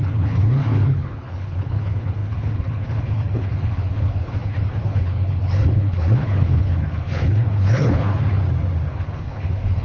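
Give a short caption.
1947 Ford street rod's Chevrolet engine running as the car drives up and pulls in, getting louder as it comes closer.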